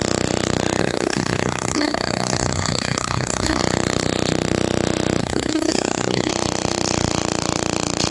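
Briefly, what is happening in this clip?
Bare JBL Flip 3 woofer driven hard by a JBL Flip 5 amplifier, playing loud bass-heavy audio that is overdriven and distorted. The level holds steady throughout.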